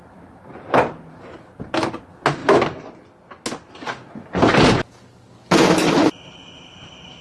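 Plastic interior trim panels and carpet being pulled out of a hatchback's cargo area and thrown down: a string of loud thuds, knocks and plastic clatters. About six seconds in these stop and a steady, high cricket chirping takes over.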